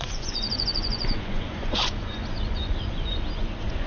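A small songbird's fast trill of about ten high repeated notes in the first second or so, then a few short chirps, over a steady low rumble. A single sharp click about two seconds in.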